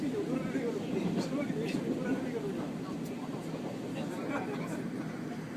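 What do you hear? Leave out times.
Train running along the line, heard from inside the carriage: a steady rumble from the wheels on the rails.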